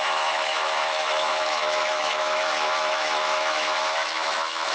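Milwaukee M12 3/8-inch cordless ratchet running steadily under load as it backs a lag screw out of wood, its motor and gearing giving a steady whine. The sound drops near the end as the screw comes free.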